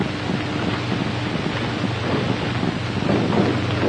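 Steady hiss with a faint low hum: the background noise of an old film soundtrack, with no distinct event standing out.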